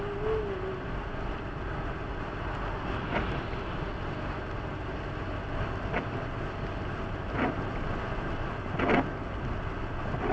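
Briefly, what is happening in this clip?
Steady road and engine noise inside a car's cabin at highway speed on a wet road.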